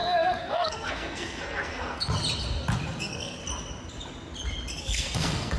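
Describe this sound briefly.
Indoor volleyball play: the ball being struck and landing gives sharp thumps at intervals, and players' voices call out. All of it echoes in a large gym hall.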